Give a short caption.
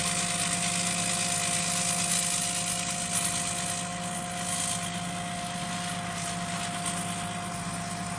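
Small tracked rice combine harvester running while it cuts and threshes rice: a steady engine hum with a steady higher whine over it, growing slowly fainter as the machine moves away.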